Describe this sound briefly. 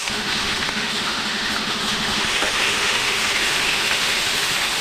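Hot oil in a large iron kadai sizzling around a whole masala-coated black pomfret.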